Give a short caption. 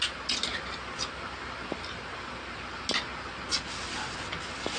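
Spoon and fork clinking and scraping against a ceramic soup bowl during a meal: about a dozen irregular light clicks, with soft wet eating sounds between them.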